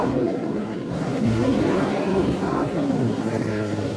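Four-stroke 130 cc underbone racing motorcycles at high revs passing close by. A high engine note drops sharply in pitch right at the start as one bike goes past, then more engine notes rise and fall as others follow.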